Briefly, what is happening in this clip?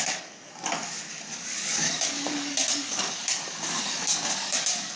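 Small toy truck rolling and clattering on a hardwood floor, pushed along by hand, with scattered sharp clicks and knocks.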